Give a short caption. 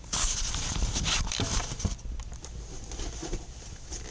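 Handling noise as a camcorder is moved and set in place: rustling and scattered small clicks.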